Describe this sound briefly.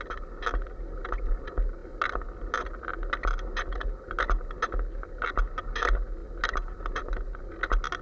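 Bicycle ride noise heard through a bike-mounted action camera: a steady stream of rattling and clicking from the bike and camera mount shaking over the asphalt, over a low rumble.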